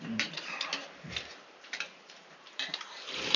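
Spoons clinking and scraping against steel bowls while people eat soup: a scatter of light irregular clicks and taps.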